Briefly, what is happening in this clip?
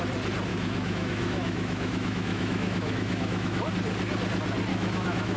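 A cruise boat's engine drones steadily with a low hum, over the rush of water and wind.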